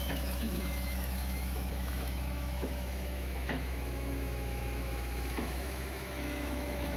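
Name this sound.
excavator engine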